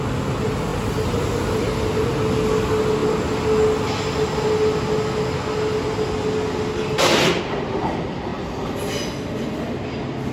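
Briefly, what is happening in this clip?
Los Angeles Metro Red Line subway train (Breda A650 cars) pulling out of the platform: continuous rail running noise with a steady whine.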